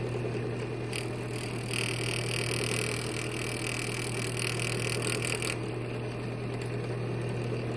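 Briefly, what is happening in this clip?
Scattered light knocks and taps as a wooden lid blank in a lathe chuck is handled.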